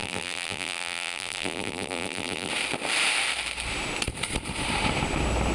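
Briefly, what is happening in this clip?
Aerial fireworks display going off.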